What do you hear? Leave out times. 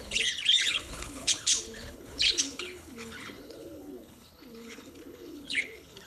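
A flock of budgerigars chattering in an aviary.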